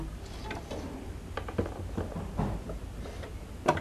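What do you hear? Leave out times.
Small metallic clicks and taps of a screwdriver and fingers working the needle-plate screw of a portable sewing machine as the plate is tightened down.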